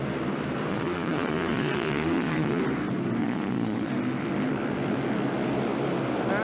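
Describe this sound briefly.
Several speedway bikes racing flat out, their single-cylinder engines making a steady, dense drone of layered tones with a noisy haze on top.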